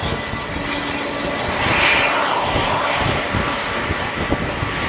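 Boeing 747's jet engines whining as the airliner rolls past on the runway after landing, the sound swelling about two seconds in and then fading. Wind buffets the microphone throughout.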